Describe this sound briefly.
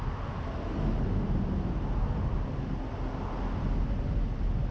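Street traffic passing close by, several vehicles swelling past one after another over a steady low rumble.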